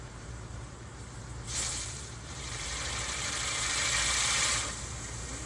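Ground fountain firework spraying sparks: a loud hiss starts about two seconds in, swells, and cuts off near five seconds. A steady low hum runs underneath.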